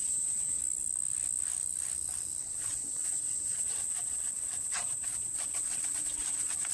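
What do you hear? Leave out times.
Insect chorus: a steady high-pitched trill made of rapid pulses.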